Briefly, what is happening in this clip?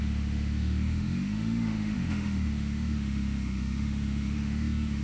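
Small waterfall splashing into a creek pool, a steady rushing.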